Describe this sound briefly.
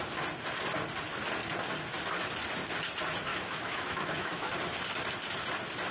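Hail and heavy rain pelting down: a dense, steady clatter of countless small impacts over a rushing hiss, growing slightly louder.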